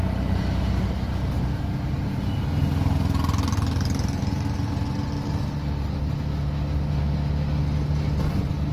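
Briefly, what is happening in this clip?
Steady low rumble of wind, road and engine noise heard from inside an open-sided vehicle moving through city traffic.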